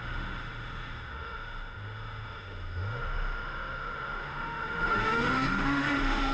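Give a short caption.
Snowmobile engine heard from the rider's seat, its pitch rising and falling with the throttle, and a steady whine running alongside.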